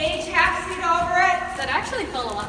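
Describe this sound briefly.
Horse moving on the soft sand footing of an indoor arena.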